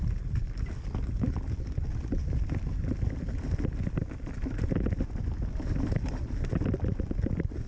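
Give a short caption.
Mountain bike ridden fast along a leaf-strewn dirt trail: tyres rumbling over the ground and frequent rattles and knocks from the bike, under a steady low rumble of wind on the microphone.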